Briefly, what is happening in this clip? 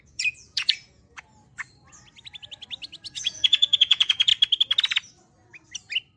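A caged kecial kombo (cucak kombo) songbird singing in repeated bursts of fast, rolling trills mixed with sharp chirps, with short pauses between phrases.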